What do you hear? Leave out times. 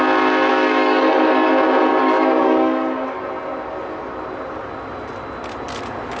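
Diesel locomotive air horn, the lead unit being Clinchfield F7 No. 800, sounding a chord of several notes in a long run of blasts: mostly long, held notes with a couple of short toots between them. A quieter rumble of the passing train fills the gaps.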